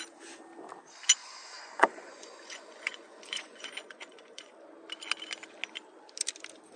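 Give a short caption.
Irregular clicks, knocks and light rattles as a rope is handled and hauled in by hand over the bow of a small plastic boat.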